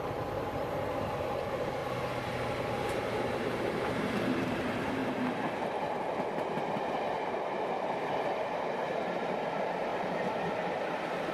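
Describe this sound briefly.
Class 37 diesel locomotive's English Electric V12 engine running as it hauls a train past.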